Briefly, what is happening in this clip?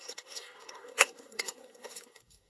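Knife cutting down through the crumbly streusel topping of an apple cake.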